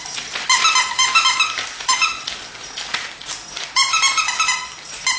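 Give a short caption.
Toy goldendoodle puppy yapping.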